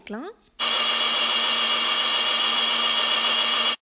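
NutriBullet personal blender running at full speed, blending a milkshake: a loud, steady motor whine over a hiss of churning liquid. It starts about a second in and cuts off suddenly near the end.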